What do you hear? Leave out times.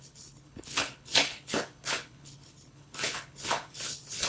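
A deck of cards being shuffled by hand.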